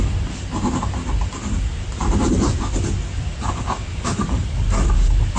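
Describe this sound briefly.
Fine-tip ink pen (Sakura Pigma Micron) scratching faint short, irregular strokes on watercolour sketchbook paper.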